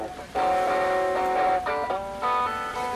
London Borough of Southwark, Greater London, UK - Jam on Thames